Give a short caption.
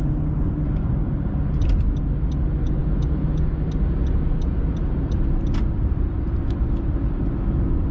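Steady road and engine noise heard inside a car's cabin at highway speed, a low hum over tyre rush.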